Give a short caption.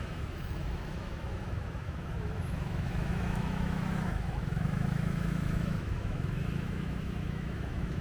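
Street traffic.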